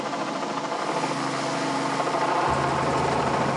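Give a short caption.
Helicopter hovering close by, its engine and rotor running steadily.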